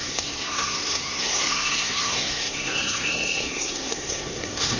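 Charcoal fire sizzling and crackling in a steady hiss, the sound of fat dripping onto hot coals under whole chickens roasting on spits. A few faint bird chirps come in the middle.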